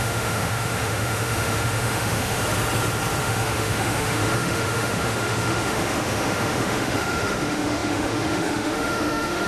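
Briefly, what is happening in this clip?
Lexion combine harvester cutting and threshing rice: a steady engine and machinery drone with a constant hum and a higher steady whine over it.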